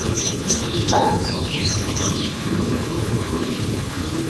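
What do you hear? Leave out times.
Cattle lowing.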